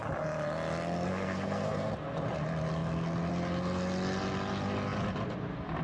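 Two hypercars accelerating hard from a drag-race launch, one of them a Pagani Huayra Roadster with its twin-turbo V12. Engine notes climb in pitch, dip at gear shifts about two and five and a half seconds in, then climb again.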